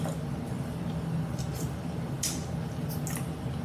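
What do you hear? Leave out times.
Green salsa dripping from a bottle onto a hard taco shell, with faint crackles as the shell is handled: three sharp wet drops.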